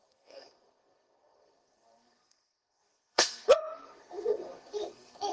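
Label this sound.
snap pops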